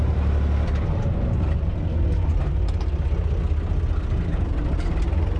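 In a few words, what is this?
tractor engine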